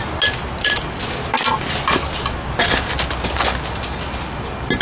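A brick hammer striking and chipping the edge of a man-made stone step block to trim it to size. There are about eight sharp, irregularly spaced blows, several with a short metallic ring.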